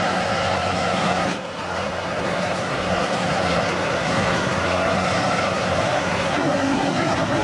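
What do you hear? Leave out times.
Large wood chipper running with its engine steady and loud.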